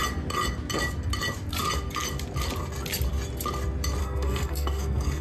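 A slotted spatula scraping dry-roasted red chillies and coriander seeds out of a frying pan into a steel mixer-grinder jar: repeated short scrapes, with the seeds rattling against the pan and into the jar.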